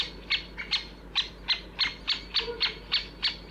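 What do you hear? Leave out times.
Great spotted woodpecker calling: two harsh, drawn-out calls.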